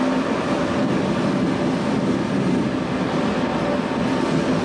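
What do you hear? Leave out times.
Trenitalia Intercity Notte train running along the rails: a steady rumble of wheels and carriage.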